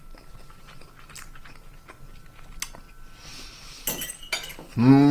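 Cutlery clicking and clinking against a plate of curry and rice while a mouthful is eaten. Near the end comes a man's held 'mmm' hum of about a second.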